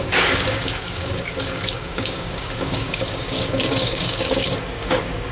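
Kitchen tap running in a steady stream over a bunch of fresh coriander as the hands rinse it, the water splashing into a stainless steel sink. A single sharp knock sounds about four and a half seconds in.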